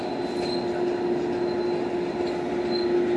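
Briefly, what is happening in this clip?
SEPTA Regional Rail push-pull train rolling into the station and along the platform.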